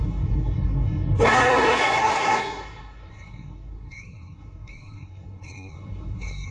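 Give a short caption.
Diesel freight locomotive approaching with a low rumble that grows louder, sounding its horn: a faint blast.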